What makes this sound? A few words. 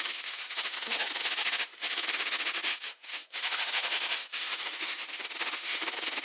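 wax paper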